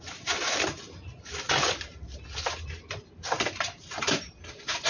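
Dry banana leaves rustling and tearing as they are stripped by hand from a banana plant's trunk, in a series of short, irregular bursts.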